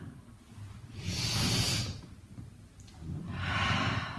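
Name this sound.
breathing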